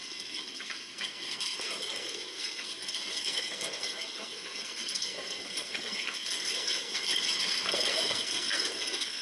Luttons, UK - Fencing with contact mics ...
Galvanised wire stock fencing in a gale ... two contact mics pushed into the wire elements ... the resulting rattling was wonderful when listening with headphones ...